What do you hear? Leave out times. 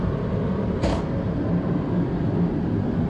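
A machine running loudly and steadily: a dense rushing noise with most of its weight low, like a blower or power tool.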